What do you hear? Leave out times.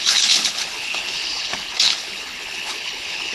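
Footsteps crunching through dry leaves and undergrowth.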